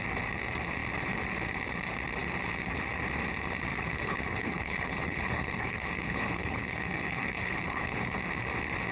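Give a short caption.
Claas Mercator combine harvester running, a steady, unbroken mechanical drone with a constant whine.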